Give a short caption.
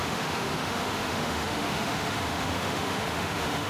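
1986 Carrier 58GP075-3 natural-gas forced-air furnace running normally.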